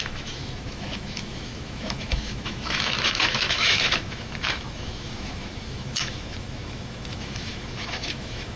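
Paper-crafting handling sounds: foam adhesive dimensionals being peeled off their backing sheet and pressed on, with crinkling of the plastic packet and paper. There is a burst of rustling about three seconds in and a single sharp tap around six seconds.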